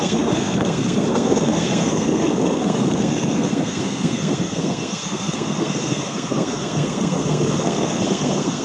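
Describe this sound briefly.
Boeing 737-800's CFM56-7B jet engines running during the landing rollout, a steady loud rushing noise with a high whine above it.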